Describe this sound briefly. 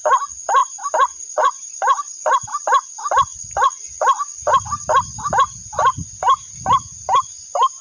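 White-breasted waterhen (ruak-ruak) calls.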